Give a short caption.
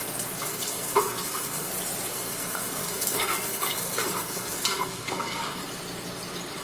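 Kitchen tap running into a stainless-steel sink as a shofar is rinsed out under it, with splashing and dripping. There is one sharp knock late on.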